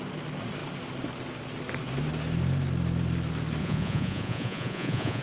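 Rain pattering steadily on a car's windshield, heard from inside the car over a low engine hum. From about two seconds in, a deeper engine drone swells for about two seconds and then fades.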